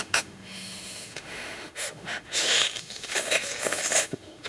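Close-up eating sounds: a man biting, chewing and sucking cooked chicken meat off the bone, with short wet smacks and noisy breaths through the nose.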